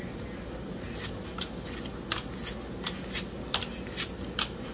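Pokémon trading cards flipped through by hand, each card slid off the front of the stack to the back with a short, crisp snap, about two a second at an uneven pace. A steady low hum runs underneath.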